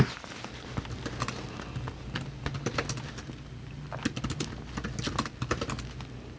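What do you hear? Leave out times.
Typing on a laptop keyboard: irregular light key clicks.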